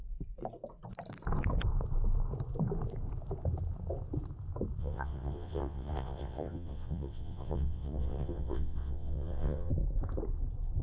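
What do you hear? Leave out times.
Muffled water sound, as heard through a camera dipped under the surface.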